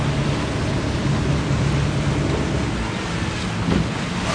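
Wind buffeting the microphone over the steady hum of a motorboat's engine and rushing water, as the boat moves.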